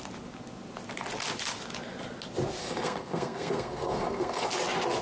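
Plastic bait packs crinkling as they are handled and set down, in scattered rustles that start about a second in and grow busier toward the end.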